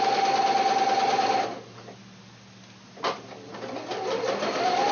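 Electric sewing machine stitching a fabric strip: it runs steadily, stops for about a second and a half with a single click in the pause, then starts again and picks up speed.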